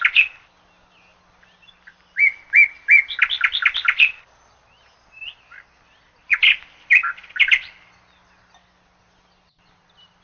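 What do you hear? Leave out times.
Songbird singing.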